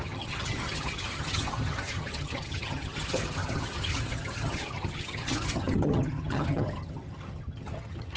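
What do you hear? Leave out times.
Water running in a grooming bathtub.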